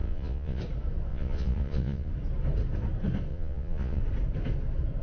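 Passenger train running, heard from inside the car: a steady low rumble of wheels on rails with faint scattered clicks from the track.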